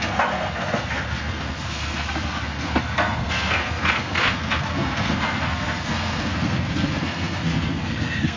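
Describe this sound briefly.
Freight train of covered hopper cars rolling past, a steady rumble of wheels on rail with scattered clusters of sharp clacks and knocks as the wheels pass over the track.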